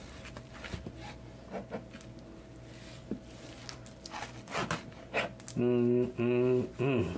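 A slicer knife drawing through cooked brisket, with faint scrapes and light taps of the blade on the cutting board. About five and a half seconds in, a man hums three times with his mouth closed, the last one falling in pitch, as if in appreciation.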